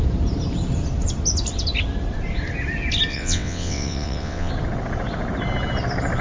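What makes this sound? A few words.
birds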